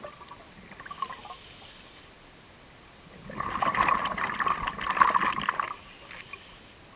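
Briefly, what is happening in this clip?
A scuba diver breathing through a regulator.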